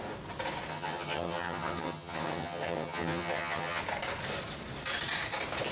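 Scissors cutting yellow construction paper: a faint, irregular run of short snips with the paper rustling as it is turned.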